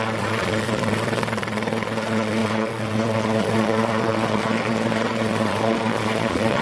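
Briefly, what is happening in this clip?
Sikorsky S-76A twin-engine helicopter running on the ground with its main and tail rotors turning as it taxis backwards: a loud, steady turbine and rotor sound with several held tones.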